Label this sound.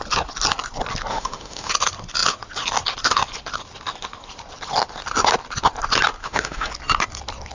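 dog chewing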